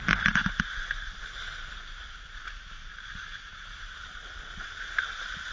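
Skis sliding and scraping over packed snow, a steady hiss, with a cluster of sharp clicks in the first second and another about five seconds in.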